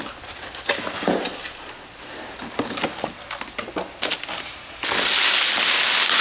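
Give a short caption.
A box cutter scraping and slitting the tape on a cardboard shipping box, with scattered clicks and scrapes.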